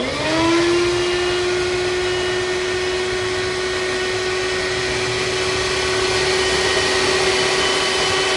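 Electric belt sander switched on: its motor whine rises in pitch for under a second, then runs steadily with the hiss of the belt.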